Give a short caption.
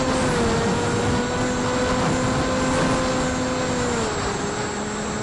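Electric motor and propeller whine of an FPV aircraft, heard through its onboard camera over rushing air.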